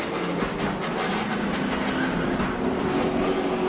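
Inside a NASCAR stock car's cockpit: steady engine drone with a rattling, rumbling noise from the car.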